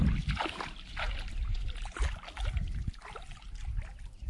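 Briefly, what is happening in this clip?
Shallow seawater sloshing and splashing.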